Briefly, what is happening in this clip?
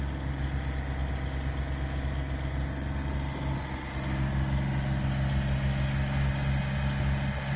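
Komatsu PC27MR-2 mini excavator's diesel engine running steadily while the machine swings its upper structure and works the boom and bucket.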